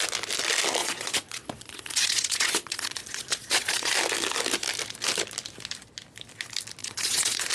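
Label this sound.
card pack wrapper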